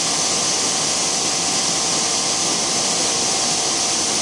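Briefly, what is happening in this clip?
TDW 350D extrusion blow molding machine running: a steady mechanical hum with several held tones and a high hiss.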